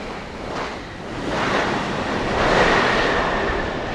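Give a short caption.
Boeing 767-300ER airliner landing. Its two jet engines whine thinly as it touches down.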